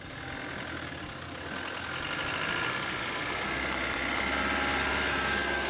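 Land Rover Defender 110 engine running as the four-wheel drive pulls away and drives past close by, growing louder toward the end. A couple of sharp clicks come about four seconds in.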